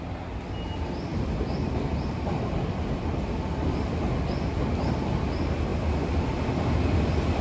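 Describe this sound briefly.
Odakyu electric commuter train pulling into a station platform, its rumble growing steadily louder as it approaches.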